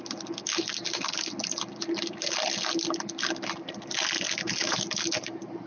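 A stack of football trading cards being handled close up: cards sliding, flicking and tapping against each other in irregular clusters of soft clicks and rustles.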